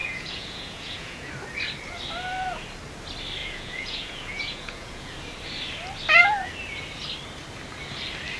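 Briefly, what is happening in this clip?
Garden birds chirping almost continuously with short high notes.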